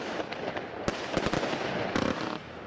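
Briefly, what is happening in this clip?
A GBV-Weco G-Force 1000 consumer fireworks cake firing a dense, near-continuous barrage.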